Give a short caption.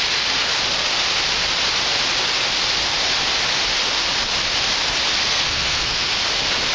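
Waterfall and cascading stream: a steady roar of falling and rushing water.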